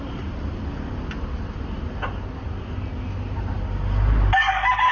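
Rooster crowing once near the end, a loud, long, held call. Before it there is only a low, steady rumble.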